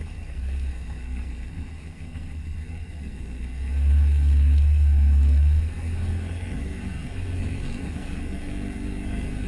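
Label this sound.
4WD engine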